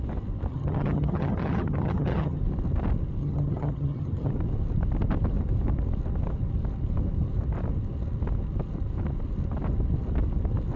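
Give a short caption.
Wind rushing over the microphone of a bicycle-mounted rear camera at about 32–35 km/h, with tyre and road noise: a loud, steady low rumble broken by scattered short knocks.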